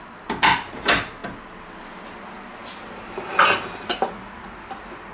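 A stainless steel saucepan with a metal spoon in it and a china plate being shifted and set down on a wooden cutting board: sharp clatters and clinks in two bunches, about a second in and again near four seconds.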